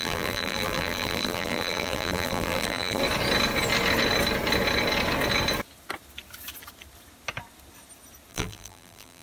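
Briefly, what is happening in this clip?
Metal lathe running steadily with a faint high whine.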